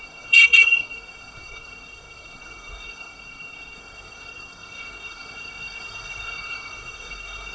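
Two quick horn beeps about half a second in, typical of a small motorcycle's horn, over a dirt bike's engine running steadily along the road.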